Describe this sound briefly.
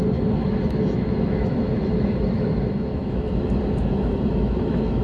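Airbus A320neo jet engines at takeoff thrust, heard inside the cabin: a steady loud roar with a few held tones over the rumble of the takeoff roll.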